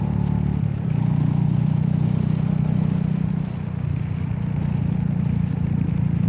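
Royal Enfield Meteor 350's single-cylinder engine running steadily under way, heard from the rider's seat. The engine note gets a little louder just over half a second in and eases briefly around three and a half seconds in.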